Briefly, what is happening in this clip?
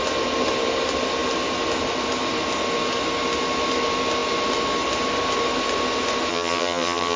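Chinese 5 kW planar-style diesel air heater running: a steady whir from its fan and burner, its pitch drifting slightly, with a fast, even ticking typical of the fuel dosing pump.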